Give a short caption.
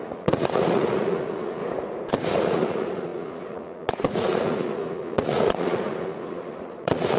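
Vulcan Europe Artillery Cannonade 144-shot firework cake firing shot after shot in a steady run.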